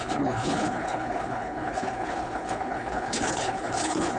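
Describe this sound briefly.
Cardboard box being opened by hand: packing tape slit and pulled, with irregular rustling and several sharp taps and knocks on the cardboard, over a steady faint hum.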